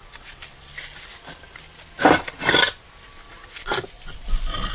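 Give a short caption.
Bricks being stacked brick on brick to build a grill pit.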